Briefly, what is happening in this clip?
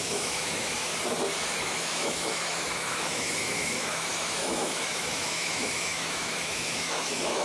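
Pressure washer spraying a steady jet of water onto a car's painted body panels to rinse off dirt, with the pump's motor humming underneath.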